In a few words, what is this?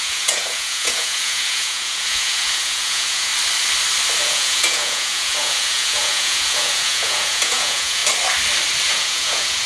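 frying food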